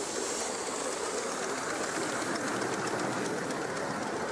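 Miniature live-steam locomotive running close past, a steady rush of steam from the engine mixed with its wheels running on the rails.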